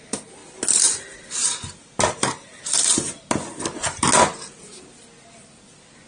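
Metal scissors handled and set down on a table: a quick series of sharp metallic clicks and clinks over about four seconds, the last one loudest.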